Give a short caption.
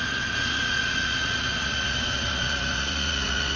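Mitsubishi VCR fast-forwarding a VHS tape: a high whine of several tones from the spinning reels and motor that slowly falls in pitch.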